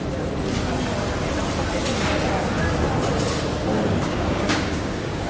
a recording with zoom am7 ms 120 microphone of a busy train station